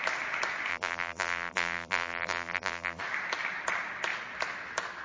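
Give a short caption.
Spectators applauding, with single loud claps standing out over the general clapping.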